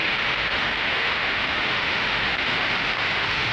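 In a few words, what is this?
rain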